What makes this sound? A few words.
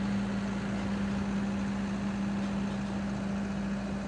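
forklift engine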